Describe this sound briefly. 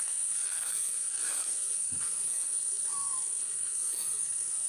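Steady high-pitched insect chorus, with a few brief chirps now and then.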